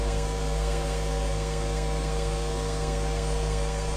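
Steady electrical hum with a low hiss, a set of constant tones with no change, from the live sound feed while the instructor is silent.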